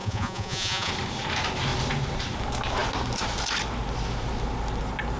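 A few light clicks and knocks from a coffee mug being handled, over a low steady hum. Near the end, coffee starts pouring over ice into a glass mug.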